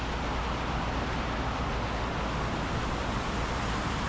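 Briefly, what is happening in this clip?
A car driving through floodwater, with a steady rush of spray thrown up from the front wheel over a low, steady rumble.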